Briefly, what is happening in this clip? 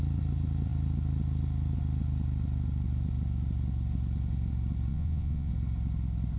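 Triumph Speed Twin's parallel-twin engine and exhaust on the move, heard close to the silencer.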